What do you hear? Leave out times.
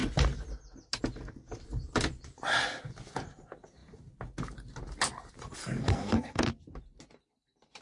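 Pop-top roof locking latches and fittings inside a VW T2 Bay camper handled by hand: a run of sharp clicks and knocks.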